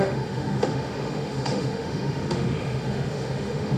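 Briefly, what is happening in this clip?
Steady low background hum of room noise, with a few faint ticks.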